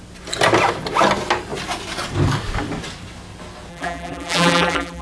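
Plastic top cover of a projector being worked loose and lifted off its base, with scraping and creaking plastic. There is one louder sharp clack about four and a half seconds in.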